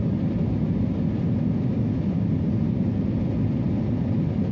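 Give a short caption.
Airbus A321 cabin noise in the climb after takeoff: a steady, loud low rumble of the jet engines and rushing air, heard inside the passenger cabin.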